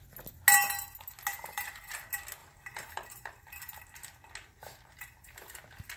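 A stainless steel food bowl clanking as a French bulldog eats fast from it. There is one loud ringing clang about a second in, then a quick run of small clinks and knocks.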